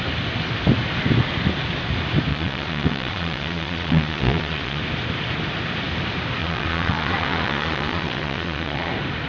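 Steady rushing noise from a vehicle driving on a rain-wet road: tyre spray and wind. Irregular low thumps come through in the first half.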